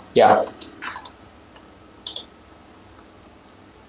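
Computer mouse button clicks: a quick cluster of sharp clicks in the first second or so, then a pair of clicks about two and a half seconds in. A man says "yeah" just after the first clicks.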